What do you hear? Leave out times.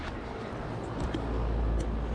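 Footsteps on grass.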